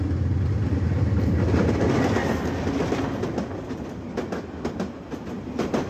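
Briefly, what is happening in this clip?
Diesel-hauled passenger train passing close by.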